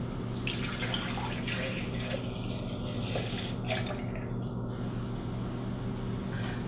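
Almond milk pouring in a thin stream from a measuring cup into a Vitamix blender jar, splashing onto the liquid already in it.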